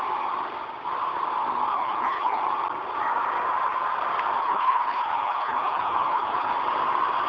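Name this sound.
recording noise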